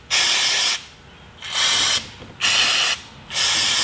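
Aerosol can of brake cleaner sprayed in four short hissing bursts, each about half a second long, into the threaded lug bolt holes of a wheel hub to flush out dirt and anti-seize.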